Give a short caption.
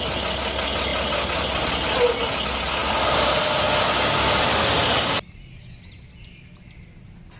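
A real school bus's engine running as it drives along a street, with loud road noise.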